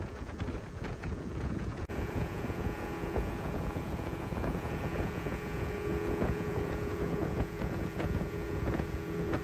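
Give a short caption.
Yamaha Enduro 115 two-stroke outboard running at speed, a steady engine drone over rushing water, with wind buffeting the microphone.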